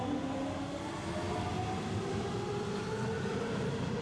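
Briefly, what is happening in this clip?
Hanshin 5500 series train's Mitsubishi GTO VVVF inverter and traction motors accelerating: several tones climb steadily in pitch over the running noise.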